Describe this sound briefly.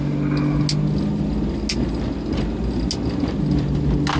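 Car engine and road noise heard inside the cabin: a low steady hum that grows louder as the car pulls away.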